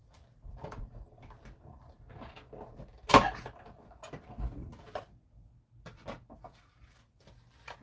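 Die-cutting machine feeding a die and cardstock through between its plates, heard as faint, irregular rubbing and clicking sounds, with one sharp clack about three seconds in.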